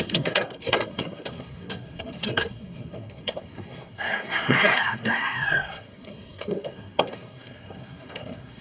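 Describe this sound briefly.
Ratchet wrench clicking in short runs and metal tools knocking on the bolts of a seized brake wheel cylinder.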